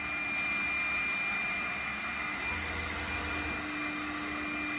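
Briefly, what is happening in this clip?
Alfa CNC woodworking machine running: the spindle makes a steady whine over the rush of its dust extraction as the head machines a long wooden beam.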